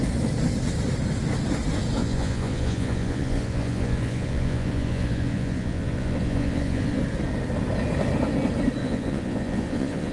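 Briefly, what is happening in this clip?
Freight train tank cars rolling past at close range: a steady rumble of steel wheels on the rails with a light clickety-clack.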